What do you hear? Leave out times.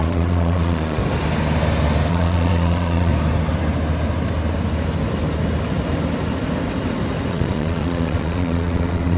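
Kubota combine harvester's diesel engine and threshing machinery running steadily as it cuts and threshes rice.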